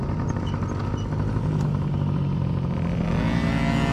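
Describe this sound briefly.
Several small 50cc pee-wee dirt bike engines running during a race.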